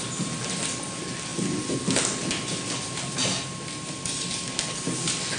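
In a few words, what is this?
nail file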